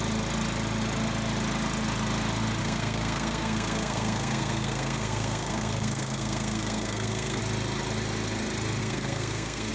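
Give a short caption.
Walk-behind lawn mower's small engine running steadily while cutting tall grass, with a pulsing low hum.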